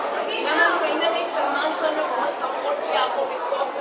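Chatter of several people talking at once, a steady babble of voices with no single clear speaker.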